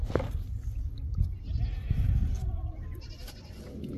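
Livestock bleating faintly in the background over a low rumble, with a sharp tap about a third of a second in, such as a mason's trowel working wet cement.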